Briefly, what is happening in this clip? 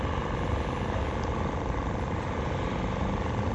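A steady engine-like hum over an even background noise, unchanging throughout.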